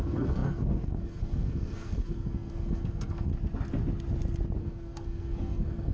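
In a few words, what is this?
wind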